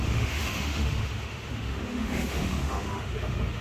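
Ride on a motor scooter through street traffic: steady engine and road noise with a heavy low rumble of wind on the microphone.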